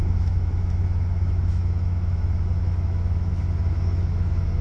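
Engine of a small vehicle ferry running steadily, a deep even drone heard on board as the boat gets under way.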